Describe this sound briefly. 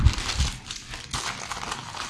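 Diamond-painting canvas and its plastic protective film crinkling and rustling as the canvas is handled and rolled up, with a few soft bumps.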